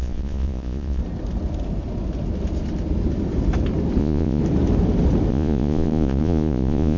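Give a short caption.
Boeing 737-800 landing, heard from inside the cabin.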